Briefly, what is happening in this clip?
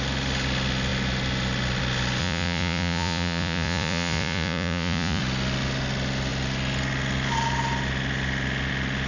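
John Deere 870 compact tractor's three-cylinder diesel running steadily while it powers a snowblower through a snow bank, its note shifting slightly in pitch a few times.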